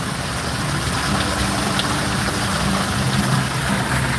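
Water from an outdoor fountain splashing and running steadily, with a faint low hum underneath.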